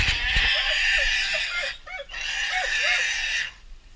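An animal squealing over and over in short, high, rising-and-falling cries, with a steady high hiss behind them.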